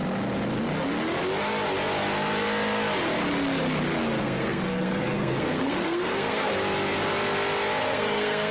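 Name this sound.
truck burnout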